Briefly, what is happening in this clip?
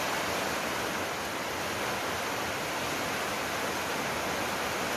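Heavy rain falling steadily on trees and garden plants, an even hiss with no let-up.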